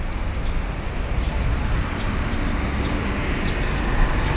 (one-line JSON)
{"title": "Sec, Yuanshan Rd., Yuanshan Township - walking on the Road", "date": "2014-07-22 12:35:00", "description": "walking on the Road, Traffic Sound, Various shops sound\nSony PCM D50+ Soundman OKM II", "latitude": "24.74", "longitude": "121.72", "altitude": "16", "timezone": "Asia/Taipei"}